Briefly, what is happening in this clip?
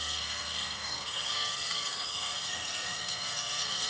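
Electric angle grinder grinding down the weld on a steel rear axle housing: a dense, high-pitched grinding that wavers as the disc bites.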